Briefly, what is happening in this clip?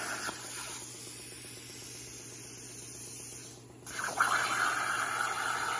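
Hypertherm 65XP plasma torch on a CNC table cutting steel plate: the arc and air make a steady hiss.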